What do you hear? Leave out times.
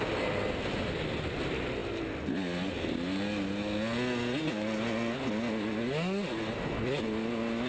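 Dirt bike engine being ridden hard, revving up and dropping back again and again as the throttle is worked and gears change.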